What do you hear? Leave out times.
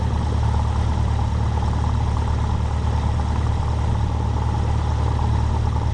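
Cessna 152's four-cylinder Lycoming engine and propeller running steadily at low power while the plane taxis, heard from inside the cockpit.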